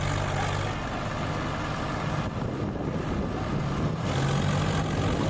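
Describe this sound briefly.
Diesel tractor engine running steadily, fading in after a moment of silence.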